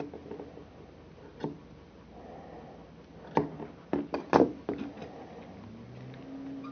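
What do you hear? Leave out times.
Steel grooming shears snipping through a dog's leg and foot hair.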